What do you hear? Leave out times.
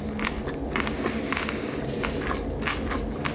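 Close-miked chewing of sushi rolls: soft wet mouth sounds with many small clicks and crunches.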